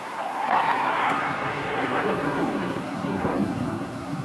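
Military jet passing overhead: a loud roar that swells suddenly about half a second in, then falls in pitch and fades slowly as it goes by.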